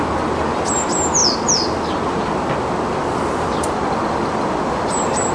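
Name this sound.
songbird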